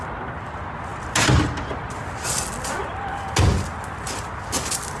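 A door slammed shut twice, about two seconds apart, each a heavy thud, with a few lighter knocks between.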